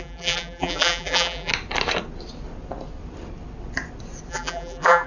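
Plastic screw cap being twisted off a bottle of coconut milk: a run of small, quiet clicks and crackles, with a sharper click near the end.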